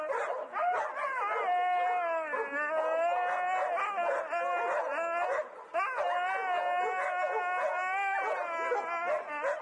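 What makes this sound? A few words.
dog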